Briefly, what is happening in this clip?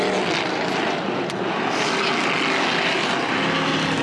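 Several demolition-cross pickup trucks racing on a dirt track, their engines running hard in a loud, steady drone.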